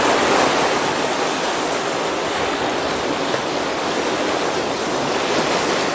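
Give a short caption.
Small waves breaking and washing up on a sandy beach.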